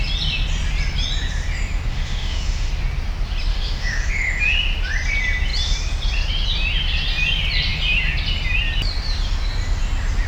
04:00 Berlin, Wuhletal - wetland / forest ambience